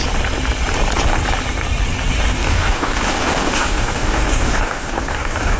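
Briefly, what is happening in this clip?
Ibis Ripmo V2 full-suspension mountain bike descending fast over a loose, rocky trail: a continuous crunch and clatter of tyres over gravel and stones, with the bike rattling over the chunk and a steady low rumble from wind and bumps on the camera's microphone.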